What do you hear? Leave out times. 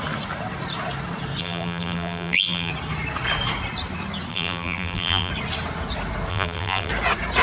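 Dog whining faintly off and on.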